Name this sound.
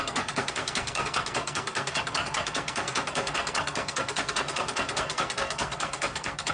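forge machinery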